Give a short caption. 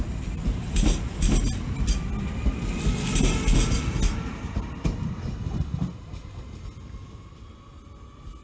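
A regional passenger train pulling out of a station and accelerating away. A whine rises in pitch as it picks up speed, with sharp clicks and clatter from the wheels over rail joints. The sound is loudest as the coaches pass close by.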